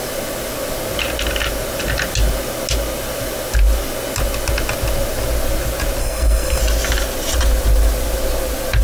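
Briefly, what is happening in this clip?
A small screwdriver turning tiny screws into a plastic model car body, the screws going in stiffly: scattered light clicks and scrapes with soft knocks of the model and hands against the desk, over a steady hum.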